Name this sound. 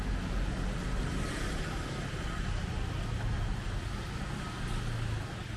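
vehicle engine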